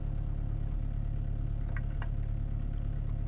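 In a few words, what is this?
excavator engine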